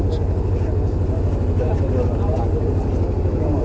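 Steady low mechanical drone, like an engine or generator running, under faint voices of the crowd.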